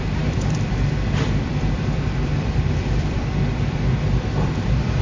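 Steady low background hum, with a few faint soft clicks about a second in and near the end.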